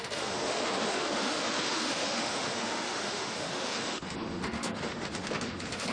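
Wind and sea rushing past a sailing yacht in a steady hiss. About three and a half seconds in it changes abruptly to a quieter patter of water droplets with many sharp, irregular ticks.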